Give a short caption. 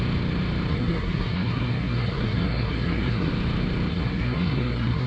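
13 hp Harbor Freight Predator single-cylinder engine on a Backwater Swomp Lite longtail mud motor, running steadily at speed while pushing a heavily loaded jon boat. The engine note holds one steady pitch and level throughout.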